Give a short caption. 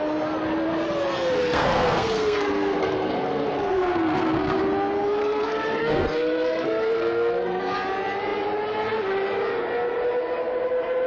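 Several Formula One cars' 2.4-litre V8 engines running on the circuit, their notes overlapping and rising and falling in pitch, over noise from the grandstand crowd.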